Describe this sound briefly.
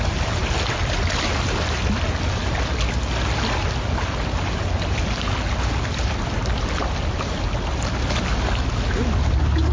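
Waterside night ambience.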